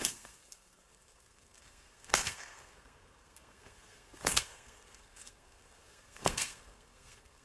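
Four sharp slaps, evenly spaced about two seconds apart: fast, relaxed whipping punches striking a held target, with a snap each time.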